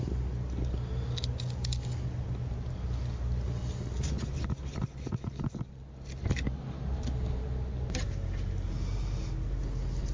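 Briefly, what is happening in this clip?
Fillet knife scraping and slicing through a mangrove snapper's skin, rib bones and flesh in many short strokes, over a steady low rumble.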